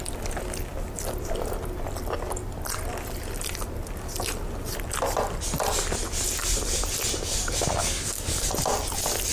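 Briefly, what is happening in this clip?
A person chewing and eating mouthfuls of rice and curry close to the microphone, with many short wet mouth clicks and bites.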